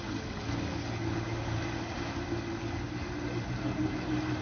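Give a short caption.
Jet ski engine running steadily under way.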